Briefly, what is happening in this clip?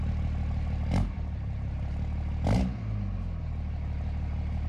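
Third-generation Dodge Ram's 5.9 Cummins diesel idling, with four short throttle blips that each rise and fall quickly.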